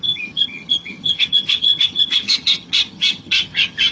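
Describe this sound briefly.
Long-tailed shrike (cendet) calling. It gives a fast run of sharp, high notes.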